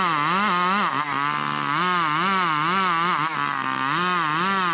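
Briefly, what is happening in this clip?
STIHL 070 two-stroke chainsaw running under load, ripping a plank of ulin (Bornean ironwood) lengthwise.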